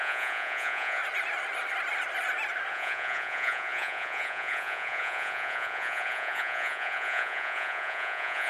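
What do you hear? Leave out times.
Crested auklet colony: thousands of birds, perched and wheeling overhead, calling in a dense, unbroken chorus of overlapping calls at a steady level, heard at medium-close range.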